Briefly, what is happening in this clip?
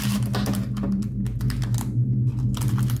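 Small plastic bags of diamond-painting drills being handled.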